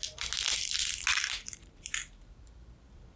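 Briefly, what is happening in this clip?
Crisp deep-fried shredded-potato nests crunching and crackling in short bouts as they are handled and broken.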